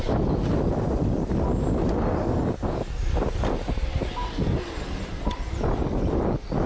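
Wind buffeting the microphone, a loud, uneven rumble that swells and drops out in gusts.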